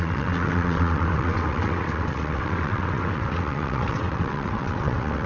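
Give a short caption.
Steady road traffic noise, a continuous rumble and hiss of passing vehicles.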